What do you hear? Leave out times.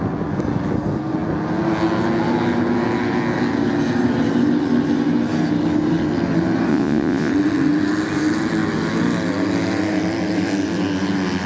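Several off-road motorcycles racing on beach sand, their engines overlapping, with the pitch rising and falling as riders open and close the throttle through the turns.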